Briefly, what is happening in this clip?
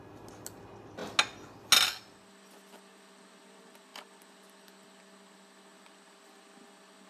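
Metal knife and fork clinking and scraping on a plate: scattered sharp clinks.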